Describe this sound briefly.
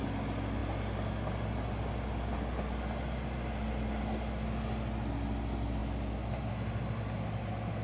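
Komatsu D85ESS-2 crawler bulldozer's diesel engine running steadily.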